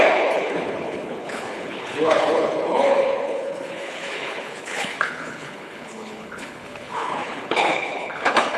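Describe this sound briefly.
A stock (Eisstock) sliding over the hall's asphalt court with a rushing scrape.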